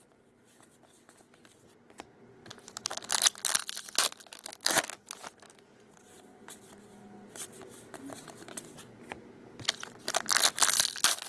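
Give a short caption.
Foil trading-card pack wrappers crinkling and tearing as they are ripped open by hand.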